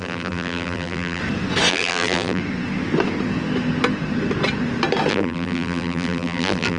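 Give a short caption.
Clinks and clatter of camp cookware being handled.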